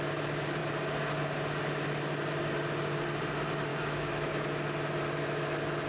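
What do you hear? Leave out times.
Concrete mixer truck's diesel engine running steadily while the drum discharges concrete down the chute.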